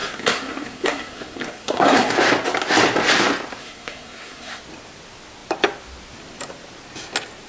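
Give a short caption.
Small die-cast toy car parts being handled and fitted on a hard surface: a sharp click.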